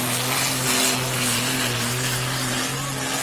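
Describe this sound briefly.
A John Deere farm tractor's diesel engine running flat out under heavy load as it drags a pulling sled, belching black smoke.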